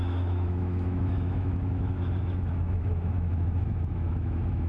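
Suzuki Bandit 600's inline-four engine running at a steady, low pitch while the motorcycle is ridden, with a haze of wind and road noise.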